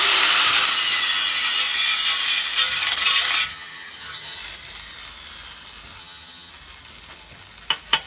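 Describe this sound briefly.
Rapid, even hammer taps on a sheet-metal edge.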